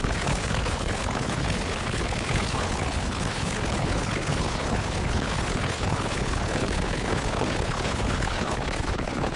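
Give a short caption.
Steady, loud wind noise on a bike-mounted microphone mixed with the running engine of a Kawasaki ZX-6RR inline-four sportbike at road speed.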